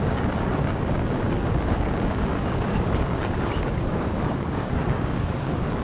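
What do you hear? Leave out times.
Wind buffeting the microphone of a camera carried on a moving vehicle, a steady loud rush mixed with road noise.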